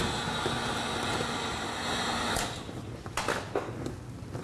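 Heat gun blowing steadily with a whining tone, warming the vinyl wrap to soften it so it can be stretched. It is switched off with a click about two and a half seconds in, and a few light clicks follow.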